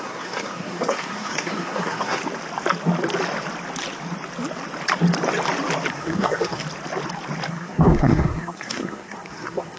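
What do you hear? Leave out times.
Kayak paddling: the paddle blades dip and splash in calm river water with dripping between strokes at an uneven pace.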